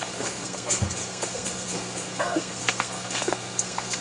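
One-week-old Airedale terrier puppies suckling at their mother, with many small wet clicks and smacks and a short squeaky whimper from a puppy about two and a half seconds in. There is a soft thump about a second in, over a steady low hum.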